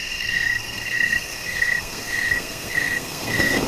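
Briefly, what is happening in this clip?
Crickets chirping.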